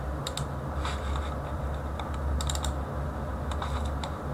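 A handful of sharp computer clicks from mouse and keys, with a quick cluster of clicks about two and a half seconds in, over a steady low hum.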